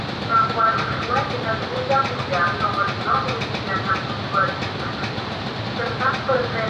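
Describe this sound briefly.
Railway level crossing with a freight train passing.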